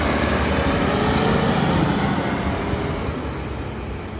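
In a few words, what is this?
garbage truck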